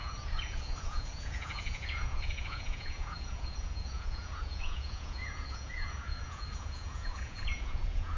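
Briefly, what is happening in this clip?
Many small birds chirping and calling in short, repeated phrases, over a steady low rumble.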